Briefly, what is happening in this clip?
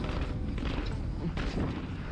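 Mountain bike riding over paving.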